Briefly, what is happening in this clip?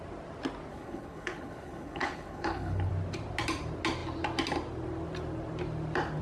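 Irregular small clicks and ticks of a Phillips screwdriver tightening screws into the plastic motor bracket of an electric fan.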